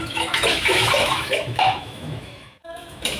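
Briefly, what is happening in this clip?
Tap water running into a kitchen sink while dishes are washed, with sharp knocks of crockery against the sink.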